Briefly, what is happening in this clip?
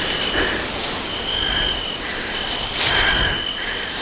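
Night forest ambience: crickets chirping in repeated trills on one high pitch over a steady hiss, with scattered soft clicks.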